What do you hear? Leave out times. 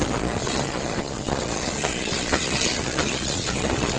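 A passenger train running along the line, heard from a carriage window: a steady, loud rush of travelling noise and wind on the microphone, with no distinct beat.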